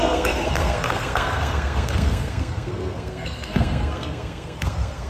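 A volleyball being struck and bouncing on a wooden gym floor: a handful of sharp thuds at uneven intervals.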